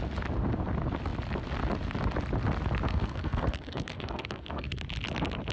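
Hurricane wind buffeting the microphone in rough, gusty blasts, over storm-surge waves washing and splashing across a flooded street.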